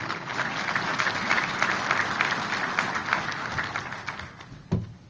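Audience applauding, the clapping dying away about four seconds in, followed by a single short knock.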